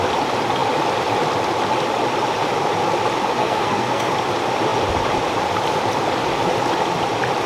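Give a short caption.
Steady rushing of a forest stream, an even flow without breaks.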